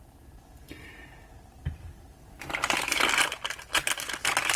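Clear plastic packaging crinkling and rustling in someone's hands, starting a little under two and a half seconds in after a soft knock.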